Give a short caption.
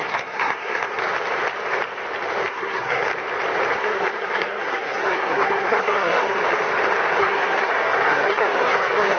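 The final chord of a harp ensemble rings out and fades.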